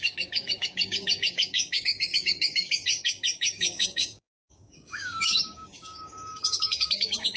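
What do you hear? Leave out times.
Lovebird's long ngekek chatter: an unbroken stream of very fast, shrill repeated notes.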